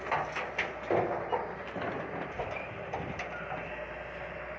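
A bucket load of soil and rubble dropping from an excavator into the steel bed of a tipper truck: a cluster of thuds and rattles in the first second and a half. The heavy machines' engines keep running steadily underneath.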